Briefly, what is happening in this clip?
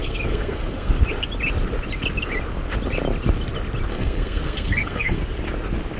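Small birds chirping in short, scattered calls over steady low outdoor noise, with a few light knocks.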